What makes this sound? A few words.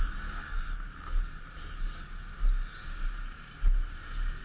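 motorcycle engine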